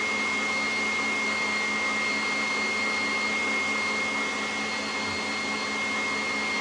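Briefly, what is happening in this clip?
KitchenAid tilt-head stand mixer running steadily, its motor giving a constant high whine as the beater whips boiled frosting in the stainless steel bowl.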